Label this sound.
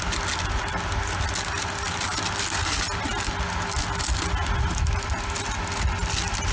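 plastic bag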